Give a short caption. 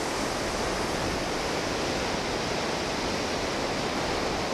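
Ocean surf breaking on a sandy beach: a steady, continuous rush of waves.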